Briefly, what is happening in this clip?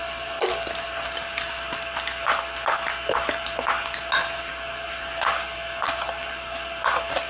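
Wooden spoon scooping thick porridge from a ceramic bowl, with light clinks and scrapes against the bowl at irregular intervals, over a faint steady hum.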